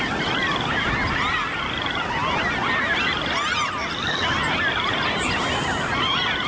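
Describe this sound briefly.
A dense chorus of many birds and frogs calling at once, continuous and loud.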